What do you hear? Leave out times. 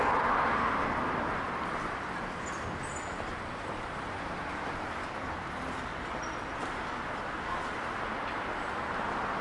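City street traffic: cars driving past on the road with tyre and engine noise.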